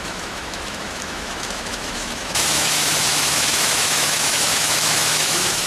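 Rain falling steadily, an even hiss that suddenly becomes louder and denser about two and a half seconds in as the downpour comes in heavier.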